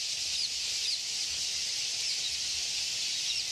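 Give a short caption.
A large flock of small birds chattering.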